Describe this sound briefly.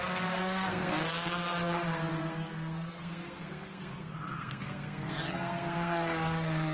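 Several race car engines running hard around a dirt oval track.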